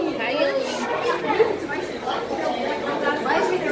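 Background chatter of many people talking at once in a large indoor hall, with no single voice standing out.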